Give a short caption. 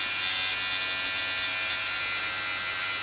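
Electric tattoo machine buzzing steadily as it runs.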